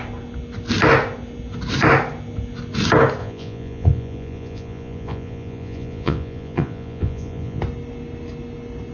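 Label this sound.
knife chopping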